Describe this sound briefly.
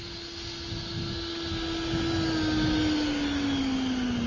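Electric ducted fan of an FMS Avanti RC jet whining at a steady pitch while on the ground.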